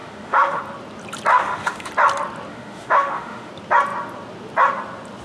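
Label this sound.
dog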